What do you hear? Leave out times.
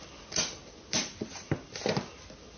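A few short, sharp crackles from a plastic bag of dry cat food being handled.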